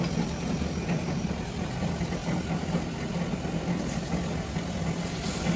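Diesel engine idling steadily, a low even hum, with a short sharp knock right at the start.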